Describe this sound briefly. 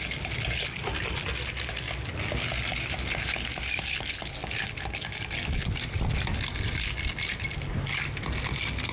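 A long bar spoon churning crushed ice in a tall glass of mojito: fast, constant clinking and rattling of ice against the glass and the spoon.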